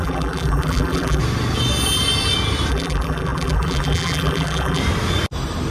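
Steady low rumble of background noise, with a brief high tone about one and a half seconds in; it cuts out abruptly about five seconds in and comes straight back.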